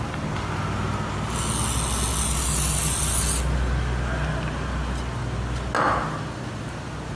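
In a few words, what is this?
spray can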